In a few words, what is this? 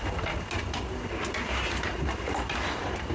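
ticks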